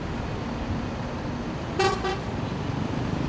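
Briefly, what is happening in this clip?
Steady low rumble of city road traffic.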